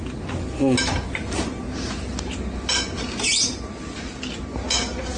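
Metal clinks and scrapes from a hand cable-lug crimping tool being worked with a steel pipe slid over its handle for leverage. There is a short squeak about half a second in and a higher scraping squeal a little past the middle.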